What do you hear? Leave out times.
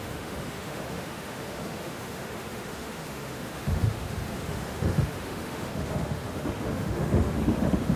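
Heavy rain falling steadily, with thunder rolling underneath.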